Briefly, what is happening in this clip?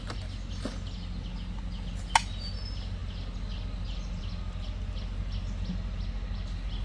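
An engine running steadily with a low hum and a light, fast ticking.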